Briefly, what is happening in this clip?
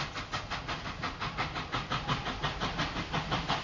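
NSWGR 59 class 2-8-2 steam locomotive 5910 working hard.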